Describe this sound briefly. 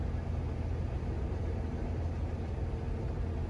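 Engine and road noise of a car-hauler semi truck heard from inside its cab at highway speed: a loud, steady low rumble.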